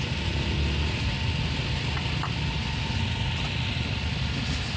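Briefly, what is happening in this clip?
A steady, unbroken low engine drone, like a motor running.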